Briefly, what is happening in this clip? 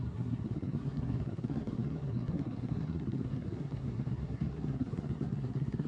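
Yamaha YZ250F four-stroke motocross bike engine.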